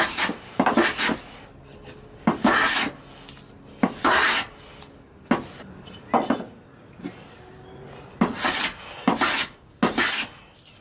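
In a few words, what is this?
hand plane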